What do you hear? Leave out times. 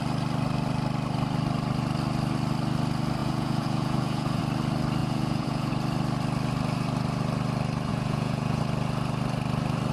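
Small petrol engine of a portable water pump running steadily at constant speed while pumping water out of a ditch.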